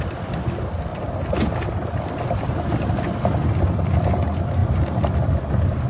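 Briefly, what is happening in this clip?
Detroit Diesel 8V71 two-stroke V8 diesel of a Greyhound Scenicruiser bus running steadily as the bus rolls slowly along a gravel lane.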